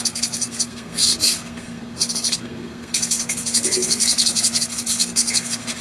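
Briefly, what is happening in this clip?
Felt tip of a Stampin' Blends color lifter, a colourless alcohol blender marker, scratching over cardstock in short strokes, in several spells with pauses between, as it bleeds out the gray shading.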